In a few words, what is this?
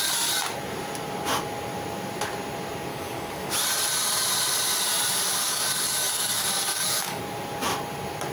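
drill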